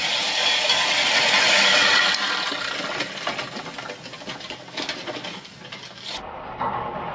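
Fiskars StaySharp Max 18-inch push reel mower rolling across a lawn, its spinning reel blades cutting grass with a fast, steady whirring rattle. It is loudest about one to two seconds in and eases off after.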